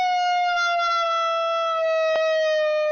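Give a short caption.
A person howling to set a dog off: one long, loud howl, held steady and sinking slowly in pitch.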